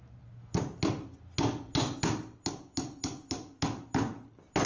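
A claw hammer drives a nail into the top of a wooden bird box, setting the nail that serves as the door's lock. About a dozen sharp taps come at roughly three a second, and the last two, close together, are the loudest.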